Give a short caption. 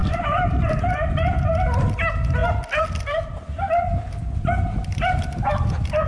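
Pack of beagles baying, with many short, overlapping, repeated calls from several dogs at once. The pack is in full cry on a rabbit's scent.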